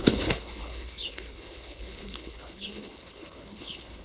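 Baku and Iranian pigeons: a brief flurry of wing flaps in the first half second, then quieter, with a few soft low coos.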